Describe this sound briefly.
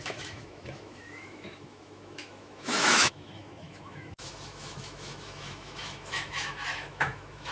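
Kitchen handling sounds: scattered knocks, scrapes and clinks of dishes and utensils.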